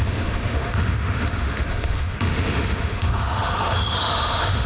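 Basketball bouncing on a hardwood gym floor, about once a second, with a few short high sneaker squeaks, all over a steady low rumble.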